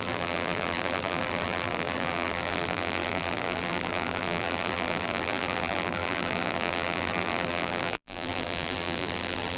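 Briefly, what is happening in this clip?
Fast mountain river running over boulders in whitewater rapids.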